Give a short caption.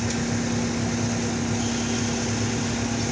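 Skid steer engine running steadily with a constant hum while its forks hold up one side of the bulldozer's track under heavy load.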